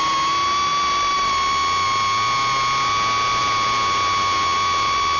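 RC flying wing's motor and propeller, heard from its onboard camera as a loud steady high whine that rises slightly in pitch about half a second in and then holds, over wind rush on the microphone.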